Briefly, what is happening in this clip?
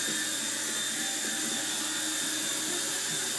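Micro electric radio-controlled helicopter in flight, its small motor and rotor blades giving a steady, even whine.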